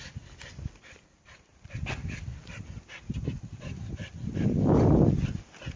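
A small dog on a lead making low, breathy huffing noises as it fights the head halter it wants off, loudest about four and a half seconds in. Light ticks of claws or steps on the pavement come through as well.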